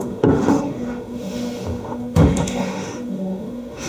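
Two sharp knocks of tableware being handled, about two seconds apart.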